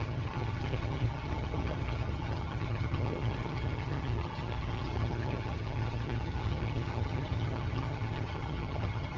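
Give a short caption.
A motor running steadily: a constant low hum under an even hiss.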